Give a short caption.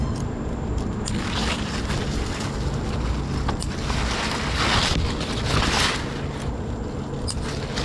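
Scissors snipping bean pods off the plants: a few scattered sharp clicks.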